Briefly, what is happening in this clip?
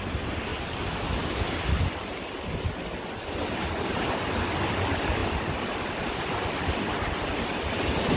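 Sea waves washing, with wind blowing across the microphone in an uneven low rumble.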